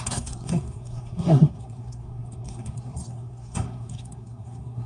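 Hands packing stuffing into a raw turkey in a roasting pan: soft squishing and rustling, with a dull thump about one and a half seconds in and a lighter knock later.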